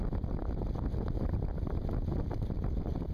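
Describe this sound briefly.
Wind buffeting the microphone of a camera riding on a moving bicycle: a loud, steady rumble with a constant gusty flutter.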